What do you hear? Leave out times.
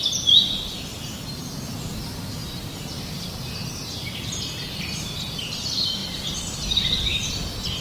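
Small songbirds singing and chirping, many short overlapping calls and trills, over a low steady background rumble.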